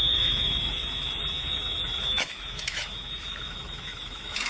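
A steady, unbroken high-pitched alarm tone sounding continuously over a low rumbling noise, which eases after the first second. A few sharp clicks cut in, the loudest a little over two seconds in and another pair near the end.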